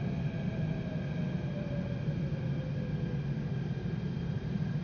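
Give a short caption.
Seoul Metro Line 2 electric train pulling into the station and slowing: a steady low rumble of wheels on rail.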